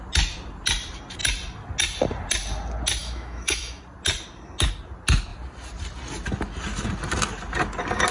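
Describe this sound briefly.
Mallet driving steel nails through plastic snap edge paver restraint.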